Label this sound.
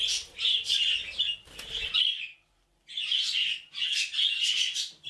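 tap, budgie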